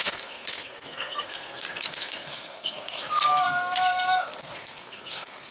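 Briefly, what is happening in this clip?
Giant freshwater prawns being cleaned by hand: irregular sharp clicks and crackles as the head shells are pried off and the shells are snapped and handled. A few short bird calls and a steady high hiss are in the background.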